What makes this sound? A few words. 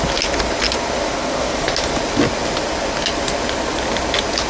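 computer keyboard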